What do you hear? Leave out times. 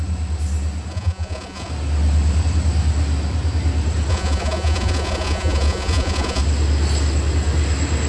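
EMD GP40 diesel locomotive hauling a freight train, its engine giving a steady low rumble.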